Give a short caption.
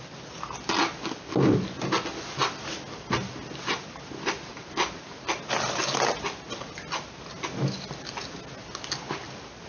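A person biting and chewing a crunchy corn tortilla chip topped with salsa, close to the microphone.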